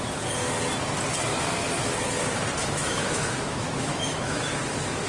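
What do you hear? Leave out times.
Steady din of a garment factory floor: many industrial sewing machines running at once, with scattered clicks.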